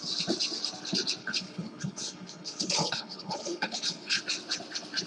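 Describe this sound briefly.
A mixing utensil stirring crepe batter in a mixing bowl: a rapid, uneven run of short scratching strokes against the bowl.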